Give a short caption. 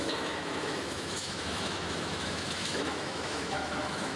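Caterpillar demolition excavator's hydraulic shear crunching reinforced concrete and tearing rebar, with a continuous crackle of breaking and falling debris over the steady running of its diesel engine.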